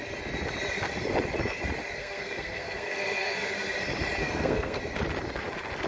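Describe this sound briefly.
The Ghan's passenger carriages rolling past close by, their wheels rumbling and knocking irregularly on the rails.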